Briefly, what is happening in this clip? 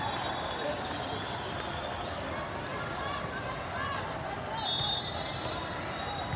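Echoing hall din of a volleyball tournament: volleyballs bouncing and being struck, over constant indistinct chatter of players and spectators.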